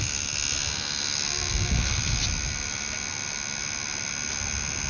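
Small electric fuel pump whining steadily as it transfers fuel from a can into the RC plane's tank, with a few low handling bumps.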